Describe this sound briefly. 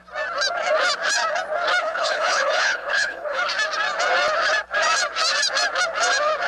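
A flock of geese honking in flight, many calls overlapping.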